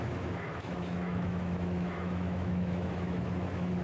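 A loud, steady mechanical hum with a low droning tone, like a motor running.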